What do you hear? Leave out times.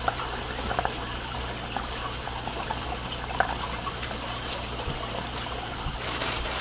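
Steady trickle of water and low hum from a running aquarium filter, with scattered small rustles and crinkles from cardboard and packing material being handled.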